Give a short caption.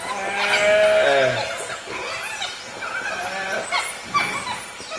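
Gaur calf bawling in distress as it is attacked by dholes: a series of drawn-out calls that bend in pitch.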